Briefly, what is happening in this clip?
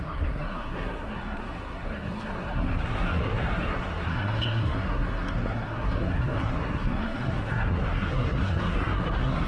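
Farm tractor engines running as they tow wrecked banger cars, with indistinct voices behind. The sound changes abruptly a few times where the footage is cut.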